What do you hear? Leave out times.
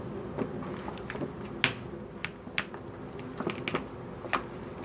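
A hand squishing raw chicken wings in a wet soy sauce and ginger-garlic marinade in a plastic container: irregular wet clicks and squelches.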